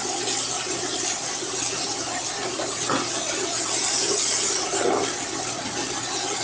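Sea scallops sizzling as they sear in a stainless steel skillet, a steady hiss that swells louder about halfway through.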